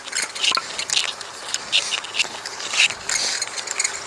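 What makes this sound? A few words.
bicycle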